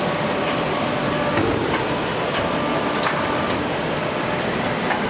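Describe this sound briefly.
CNC punching machine running through its cycle: a steady mechanical noise with a few sharp knocks from the punch strokes.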